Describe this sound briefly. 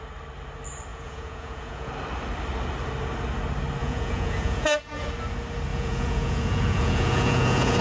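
Class 66 diesel locomotive approaching at the head of a freight train. Its EMD two-stroke diesel engine drone grows steadily louder as it nears.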